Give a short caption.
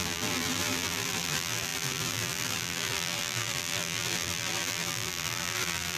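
Heavy rain pouring down on a flooded paved street in a steady, loud hiss, with runoff from an overhead awning splashing onto the pavement close by.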